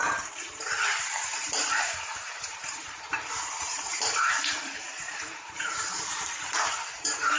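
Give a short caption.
Marinated chicken sizzling as it fries in a kadhai of onion masala, stirred with a perforated steel spatula that scrapes and clinks against the pan.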